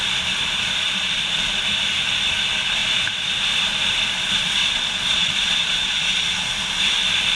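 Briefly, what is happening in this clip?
Motorcycle riding along at road speed: the engine runs steadily under loud wind rush on the microphone.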